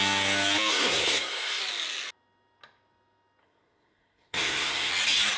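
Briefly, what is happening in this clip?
Angle grinder cutting through a steel chain sprocket held in a vise, in three bouts: each a loud, steady, ringing whine that dips in pitch as the disc bites into the steel, the first spinning down slowly afterwards. Clanks and knocks of the steel sprockets being handled come before and between the cuts.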